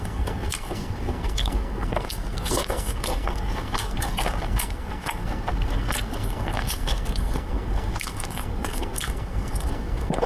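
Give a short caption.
Close-miked biting and chewing of red ring-shaped sausages (quanquan chang): a dense, irregular run of wet mouth clicks and small snaps as the sausage skin is bitten and chewed.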